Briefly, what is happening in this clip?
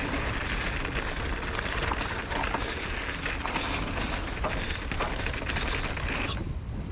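Mountain bike being ridden down a dirt downhill trail: tyres on dirt, rattling and knocks from the bike, and heavy wind rumble on the microphone.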